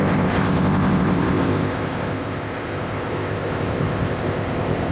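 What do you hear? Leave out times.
A vehicle running.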